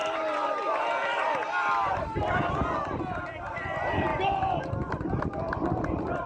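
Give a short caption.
A group of young footballers shouting and cheering together, many excited voices overlapping loudly, celebrating a goal.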